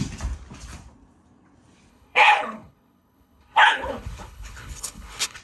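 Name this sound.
dog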